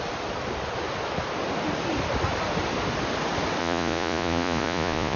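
The fast-flowing Rhine rushing over rapids at the Rhine Falls: a steady, loud whitewater rush with no break.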